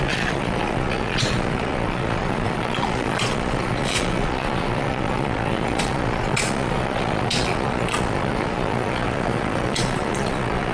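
A person chewing beef teriyaki close to the microphone, with irregular wet mouth clicks and smacks, the loudest about six and seven seconds in, over a steady background hiss.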